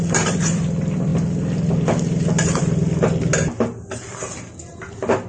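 Metal spatula stirring thick mashed-potato masala in a stainless steel kadai, scraping and knocking against the pan in short irregular strokes, with a sharp knock about half a second in.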